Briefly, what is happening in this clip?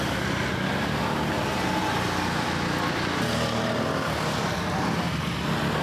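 Several quad ATV engines running.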